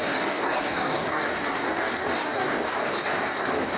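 Audience applauding: a steady, dense clatter of many hands clapping.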